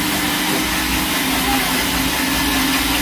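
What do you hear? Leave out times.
A small motor or household machine running steadily, a low hum with hiss.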